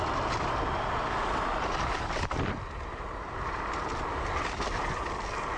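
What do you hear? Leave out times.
Steady wind rush on the microphone, with tyre and motor noise from a Yugen RX11 dual-motor electric scooter riding along a road.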